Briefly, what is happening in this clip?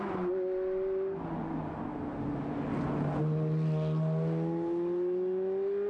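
Ferrari F430's 4.3-litre naturally aspirated V8 driven hard past the camera.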